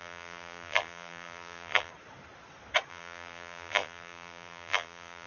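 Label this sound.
clock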